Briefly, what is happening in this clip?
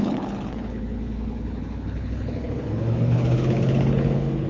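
Pickup trucks accelerating past one after another, each engine revving up and fading away.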